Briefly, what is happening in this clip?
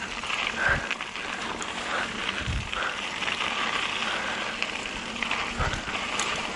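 Mountain bike rolling fast down a dry dirt and gravel singletrack: the tyres keep up a steady rough crunch, and the bike knocks over bumps and rocks again and again, with wind rushing over the camera microphone.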